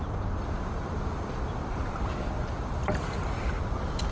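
Steady low outdoor rumble of wind and water by the dock, with a single short sharp knock about three seconds in.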